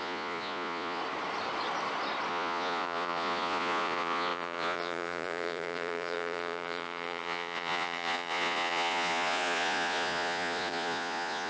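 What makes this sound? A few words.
bus engine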